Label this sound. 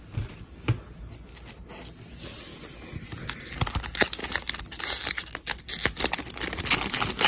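foil wrapper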